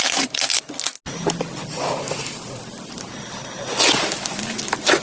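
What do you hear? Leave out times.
Thick slime squeezed and pressed by hand.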